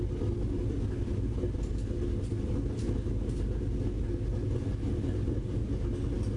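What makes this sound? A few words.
truck engine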